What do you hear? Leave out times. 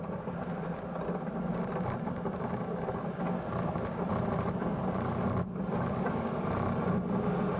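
1996 Suzuki Carry mini truck's engine running steadily under load as its steel plow blade pushes snow, with a continuous rushing scrape of snow over the blade.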